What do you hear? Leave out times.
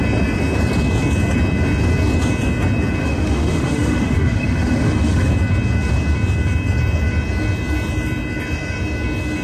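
Union Pacific double-stack container train rolling past close by: a steady low rumble of steel wheels on rail with clatter from the cars. Several steady high ringing tones sit over it throughout.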